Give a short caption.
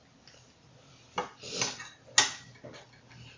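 Eating cereal from a ceramic bowl: three sharp knocks against the bowl with crunching mouth noises between.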